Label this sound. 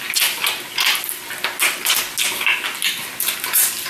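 chewing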